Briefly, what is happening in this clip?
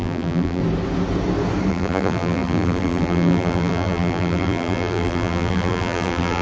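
C151B metro train pulling out of the station and gathering speed: a steady rumble of wheels on the rail, with a hum and a thin whine from its electric traction motors.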